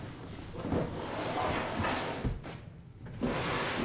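Hard plastic graded comic slabs being stacked and slid across a wooden tabletop: faint rubbing and sliding, with a few light knocks as the cases meet, and a longer slide near the end.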